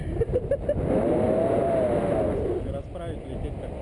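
Wind buffeting the microphone of a camera carried through the air in paraglider flight, a dense rumble that never lets up. A person's voice gives a few short sounds, then one long wordless cry from about a second in, lasting about two seconds.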